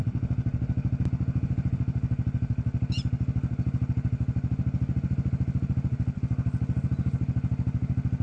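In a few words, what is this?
motorcycle engine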